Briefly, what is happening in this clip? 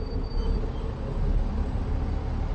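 City street traffic.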